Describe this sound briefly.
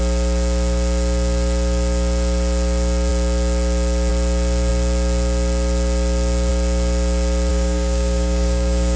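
Steady, unchanging electrical mains hum, low and buzzy, with no other sound standing out.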